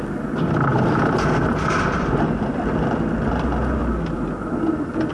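Triumph TR7's engine pulling away at low speed, heard from inside the cabin, with tyre and road noise.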